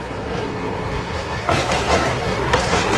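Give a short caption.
A diesel-hauled heritage train passing.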